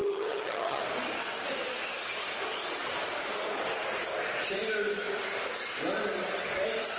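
Electric 1/10-scale RC stadium trucks racing on an indoor dirt track, a steady noisy mix of motor whine and tyres on dirt, carrying through the hall. A short steady two-pitch beep sounds at the very start.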